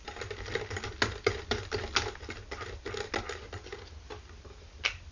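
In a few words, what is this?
spoon scraping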